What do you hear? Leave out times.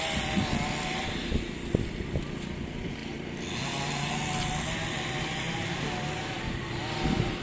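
A motor vehicle's engine running, its pitch wavering, heard in two spells.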